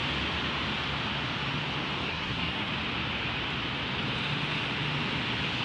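Steady city background noise: an even hiss with a faint low hum that comes and goes.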